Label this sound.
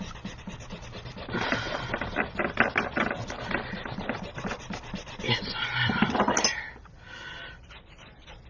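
eraser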